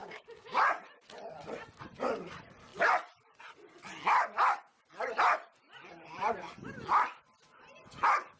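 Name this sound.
dog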